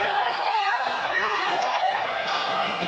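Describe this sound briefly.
Basketball game sounds in a gym: the ball bouncing on the hardwood court amid the players' footsteps, under a steady murmur of spectators' voices echoing in the hall.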